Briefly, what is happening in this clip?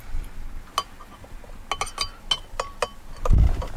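Light clicks and metallic clinks of an aluminum paddle-shifter cover being handled and pressed onto a car's steering-wheel paddle shifter.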